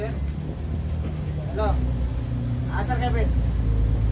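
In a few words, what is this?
bus engine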